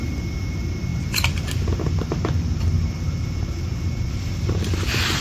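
Small camp stove burning with a low steady rumble. A sharp click comes about a second in, and a short rustle near the end.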